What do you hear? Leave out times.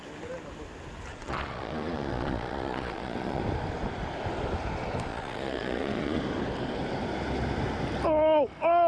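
Shallow river water rushing over stones, heard close to the water, with some wind on the microphone.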